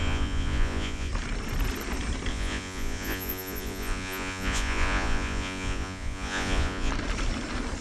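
Mountain bike riding down a dry dirt singletrack: wind rumbling on the action camera's microphone over the tyres rolling on loose dirt, with brief knocks and rattles from the bike over bumps.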